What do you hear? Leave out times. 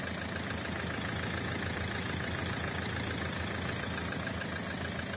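Mitsubishi Strada Triton's DI-D turbodiesel engine idling steadily.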